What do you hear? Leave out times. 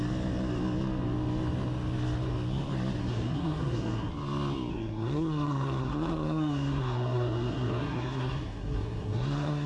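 Honda XL125S single-cylinder four-stroke engine revving hard under load as the bike is ridden round a dirt track, recorded on board. The note rises and falls repeatedly, with several sharp drops as the throttle is worked and gears change.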